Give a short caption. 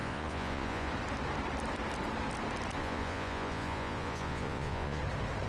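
Steady road traffic noise with a low engine hum.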